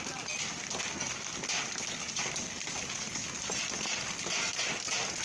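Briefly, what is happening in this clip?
Hailstones falling on brick paving and ground already covered in hail: a dense, uneven crackle of many small impacts.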